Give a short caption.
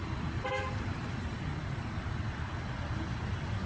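Steady rumble of road traffic from passing cars.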